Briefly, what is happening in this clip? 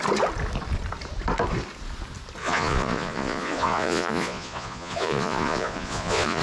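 Kayak paddle strokes in river water.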